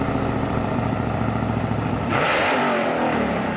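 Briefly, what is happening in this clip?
Mopar 'Hellephant' 426 cubic-inch supercharged Gen 3 HEMI V8 crate engine fires up and idles.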